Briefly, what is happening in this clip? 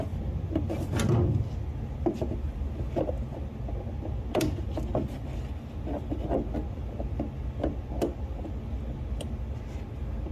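Scattered knocks, clicks and rubbing as a rubber fuel line is pulled and pressed into place along a riding mower's frame and plastic fender.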